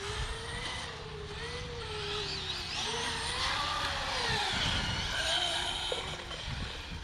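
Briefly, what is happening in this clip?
Radio-controlled cars' motors whining as they lap a course, the pitch rising and falling again and again as they accelerate and brake. A low rumble sits underneath, with a few sharp jolts.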